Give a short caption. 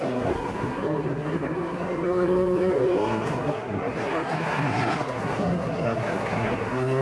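Drift cars' engines revving hard, pitch rising and falling over and over as several cars slide, with tyres squealing and skidding on the tarmac.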